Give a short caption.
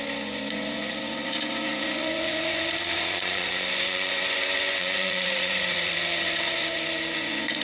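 Yamaha YZF-R3's 321 cc parallel-twin engine running hard at high revs, its pitch rising and falling as it accelerates and eases off through corners.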